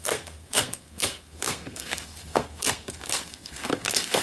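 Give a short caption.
Green crunchy slime made with modelling foam full of tiny foam beads, kneaded and squeezed by hand, crackling and popping in quick irregular clicks.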